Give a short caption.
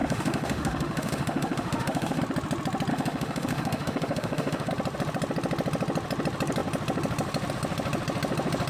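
Small single-cylinder pull-start minibike engine running steadily at a low idle, its firing pulses coming fast and even.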